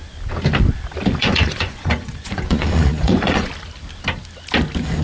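Oars working in the rowlocks of a metal rowboat: irregular knocks and clunks with each stroke, over a low rumble of wind on the microphone.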